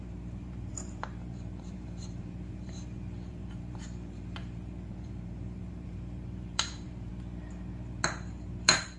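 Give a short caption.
Kitchen dishes clinking.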